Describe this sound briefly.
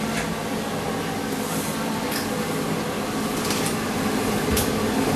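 Steady machine hum of a kitchen, with a few sharp knocks and clicks as toasts are handled onto a ridged contact grill.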